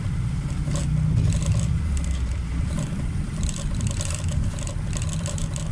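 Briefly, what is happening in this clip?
Volksbus 9-160 diesel engine of a Marcopolo Senior G7 minibus running under way, heard from inside the cabin as a continuous low rumble.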